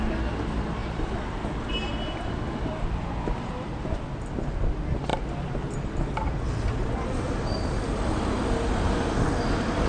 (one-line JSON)
{"title": "Van Woustraat, Amsterdam, Nederland - Oversteek momentje / Crossing moment", "date": "2013-09-10 15:00:00", "description": "(description in English below)\nHet is oppassen geblazen op de drukke van Woustraat. Deze straat steek je niet zomaar over, zeker niet met kinderen. Om aan de andere kant van de wijk te komen, kun je niet om dit oversteekmomentje heen. De rust keert vrij snel terug zodra dit punt gepasseerd is. Dan keert de rust weer terug.\nYou have to watch out while you are at the van Woustraat. This street you don't cross just at random, especially not with children. To get to the other part of the neighbourhood, you're forced to cross this street. The peace returns quite quickly once this point is passed and the tranquility of the neighbourhood returns.", "latitude": "52.35", "longitude": "4.90", "altitude": "5", "timezone": "Europe/Amsterdam"}